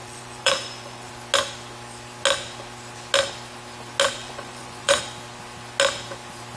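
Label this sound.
kinetic sculpture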